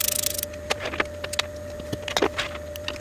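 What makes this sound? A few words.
power tool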